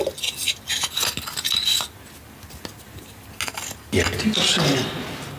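Light clicks and rubbing of hands handling a small glass vial, with a louder burst of handling sound about three and a half seconds in.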